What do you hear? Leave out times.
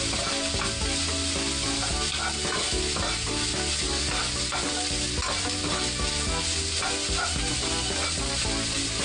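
Wooden spatula stirring and scraping shredded chicken and diced carrots around a nonstick frying pan, with frequent small clacks against the pan, while the food sizzles in butter.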